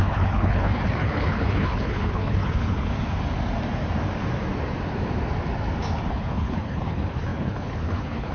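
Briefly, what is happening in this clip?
Road traffic.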